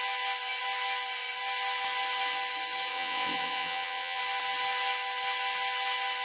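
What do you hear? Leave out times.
Belt grinder running with a steady whine while a wooden knife handle is sanded against it.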